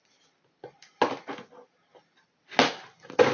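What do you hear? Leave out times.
Cardboard shipping box being worked open by hand: irregular rustles, scrapes and sharp tearing sounds.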